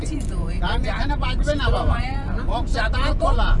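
Steady low rumble of a car's road and engine noise heard from inside the cabin, under a woman talking.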